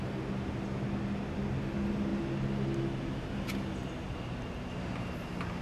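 A motor-vehicle engine drones steadily with a low hum that swells a little about one and a half seconds in, with a few faint clicks over it.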